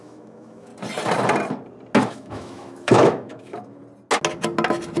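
A series of knocks and thuds: a muffled swell about a second in, a sharp thunk at about two seconds and a louder one a second later, then a quick run of clicks and knocks near the end.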